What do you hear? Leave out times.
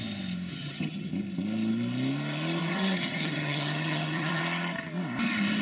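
Rally cars at full attack, including Mitsubishi Lancer Evolutions, several in turn: engines revving hard, with the pitch climbing and dropping again and again through gear changes and braking for corners.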